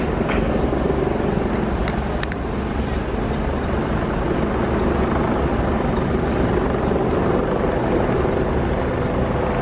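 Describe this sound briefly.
A large engine running steadily, a deep even hum.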